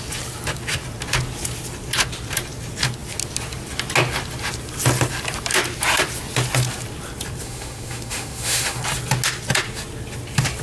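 A plastic pry pick working along the seam of a laptop's plastic bottom panel, with the panel's clips snapping loose in a run of irregular sharp clicks and snaps. A steady low hum sits underneath.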